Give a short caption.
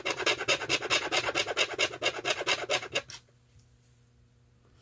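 A plastic craft tool's edge rubbed quickly back and forth on a small ink pad to load it with black ink.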